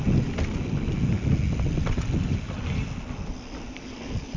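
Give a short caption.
Mountain bike rolling fast over a dirt singletrack: tyre rumble and the rattle of the bike over roots and bumps, with wind buffeting the microphone.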